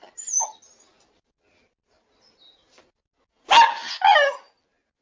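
Black Labrador barking twice in quick succession, about half a second apart, a little past halfway. A short, softer sound comes about half a second in.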